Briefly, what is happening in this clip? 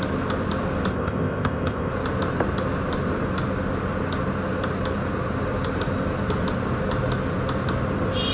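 Light, irregular clicking from computer input devices, scattered all through, over a steady low electrical hum.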